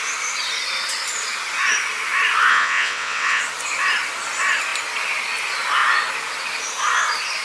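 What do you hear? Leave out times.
Birds chirping and calling over a faint outdoor ambience.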